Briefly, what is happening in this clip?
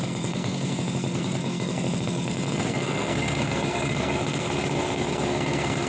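Two-stroke brush cutter engine starting suddenly and running on steadily, its note shifting a few times. The machine had sat unused for a long time and is being test-run.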